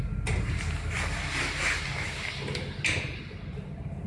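Old ZUD passenger lift at a landing: a low machinery hum with a scraping, sliding noise from the car's doors, then one sharp click about three seconds in.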